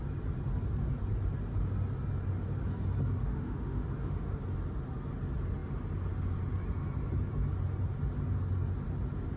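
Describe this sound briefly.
Steady low rumble of a car's engine and running gear, heard from inside the car's cabin.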